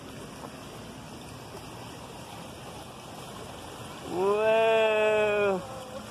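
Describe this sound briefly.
Shallow river water rushing over rocks in a steady wash.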